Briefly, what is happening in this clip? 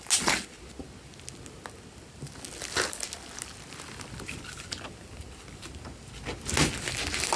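Hands squeezing, pressing and stretching a thick glossy slime, giving sticky clicks and crackles.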